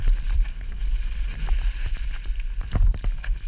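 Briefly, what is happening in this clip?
Enduro mountain bike descending a dusty, rocky trail, heard from a camera mounted on the rider: tyres rolling and skidding over dirt, with frequent knocks and rattles from the bike over bumps and a low rumble of wind and vibration.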